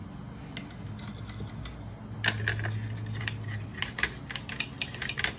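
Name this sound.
paintbrush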